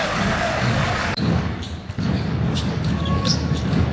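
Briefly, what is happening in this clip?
Basketball game sound in an arena: a ball bouncing on the hardwood court and sneakers squeaking, over a steady crowd noise.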